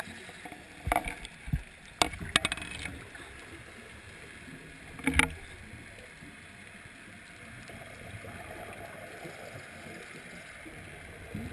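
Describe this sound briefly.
Underwater sound of a scuba dive: the diver's regulator breathing and rushing, gurgling exhaust bubbles.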